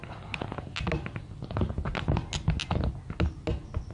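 Irregular light clicks and taps, about a dozen scattered sharp strokes, like hard objects being handled.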